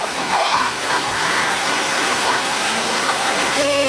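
Loud, steady rush of a river in flash flood, with distant voices calling over it now and then.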